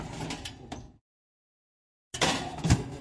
Sound effects > Objects / House appliances
DOORAppl-Samsung Galaxy Smartphone, CU Breville Smart Oven Pro Door, Open, Close Nicholas Judy TDC
A Breville Smart Oven Pro door opening and closing. Recorded at Target.
open, oven, Phone-recording, smart-oven, foley, door, close